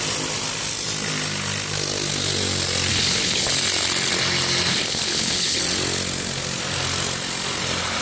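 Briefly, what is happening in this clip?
Compressed air hissing steadily from a Tornador air-powered cleaning gun run at 90 PSI, blasting diluted all-purpose cleaner over an engine bay. The steady engine drone of the generator and air compressor runs underneath.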